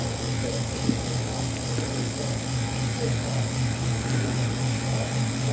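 Diametrically magnetized ring magnet spinning on a wooden swizzle stick above a wall-wart transformer, running as a simple synchronous motor locked to the transformer's mains field at 3600 rpm: a steady low buzz that pulses about four times a second, with a light tick about a second in.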